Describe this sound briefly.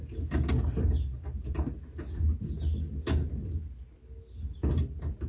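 Scattered clicks and knocks from a VW Kombi's gear shift lever as a hand twists and works a screw-on lever extension, trying to thread it on. The threads won't catch.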